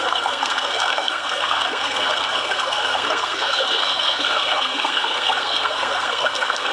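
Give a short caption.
A river flowing: a steady, unbroken rush of moving water.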